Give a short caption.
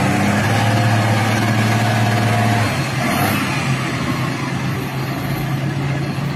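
Heavy truck's diesel engine working hard under load as the truck struggles to pull out of deep mud.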